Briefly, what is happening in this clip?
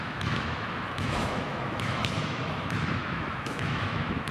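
Basketball bouncing on a hardwood gym floor: a string of irregular thuds over a hissing background noise.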